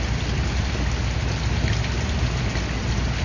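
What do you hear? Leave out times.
Rain falling steadily into a shallow puddle: an even hiss of rain with many small drop splashes ticking through it.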